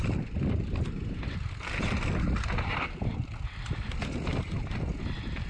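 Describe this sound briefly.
Mountain bike descending a dirt forest singletrack: a steady rush of tyre noise and wind on the microphone, broken by short rattles and knocks as the bike goes over roots and bumps.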